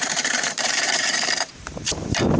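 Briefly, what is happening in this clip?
A metal mortar-spreading box scraping along the top of a concrete block wall as it lays a bed of mortar.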